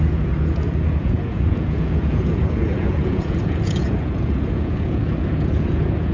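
Boeing 747-400 jet rolling slowly along the runway at a distance, its four engines at low thrust giving a steady low rumble with a faint hum.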